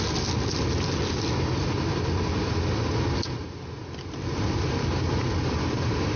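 Steady low rumble and hiss of a car cabin with the engine running, with a single sharp click about halfway through and a brief muffled dip just after it.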